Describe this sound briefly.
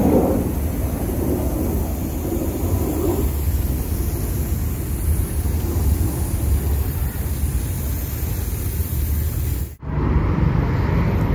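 Lawn sprinklers spraying water with a steady hiss.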